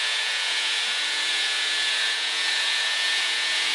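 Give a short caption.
Steady hissing machine noise with a thin, constant high whine, from workshop machinery running.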